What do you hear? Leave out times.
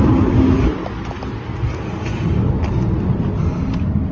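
Heavy diesel truck engines idling steadily.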